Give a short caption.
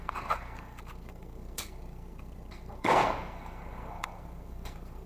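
Smith & Wesson M&P15 Sport AR-15 rifle firing single 5.56 mm shots.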